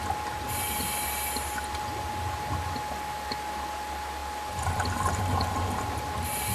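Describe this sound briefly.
Scuba diver breathing through a regulator underwater.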